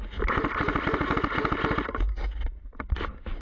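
Airsoft rifle firing a full-auto burst of about two seconds, a fast even rattle. It is followed by scattered clicks and scraping as the gun is shifted.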